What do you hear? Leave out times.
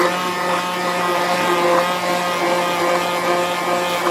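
Handheld immersion blender running in a stainless steel mug of milky coffee, a steady whir as it froths the drink.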